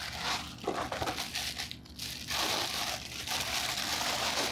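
Plastic bag crinkling and cardboard rustling as a charger brick is pulled out of its small box and unwrapped. The crackling is patchy at first, dips briefly about two seconds in, then grows louder and continuous.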